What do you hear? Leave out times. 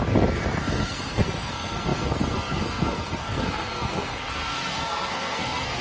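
Airbus A321 jet's engines running at taxi power as it rolls along the runway: a steady high whine over a low rumble that swells and dips.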